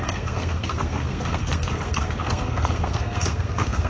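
Horses' hooves clip-clopping in irregular clicks from several horses, over the steady low running of a motorcycle engine.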